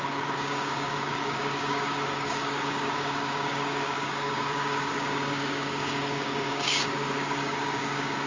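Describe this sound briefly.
Steady hum of an electric fan running.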